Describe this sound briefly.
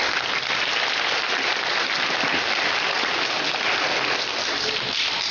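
Audience applauding.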